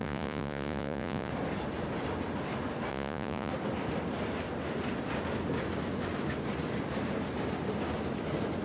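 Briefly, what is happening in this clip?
Freight train of rail tank cars rolling past.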